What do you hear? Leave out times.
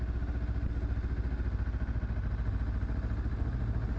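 Kawasaki Ninja 250R's parallel-twin engine running as the bike rides and slows.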